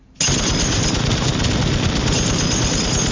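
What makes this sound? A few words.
machine gun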